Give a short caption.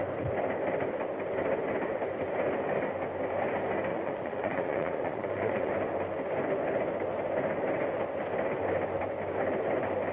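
Steady running noise of a moving train as heard inside a railroad car, on an early film soundtrack.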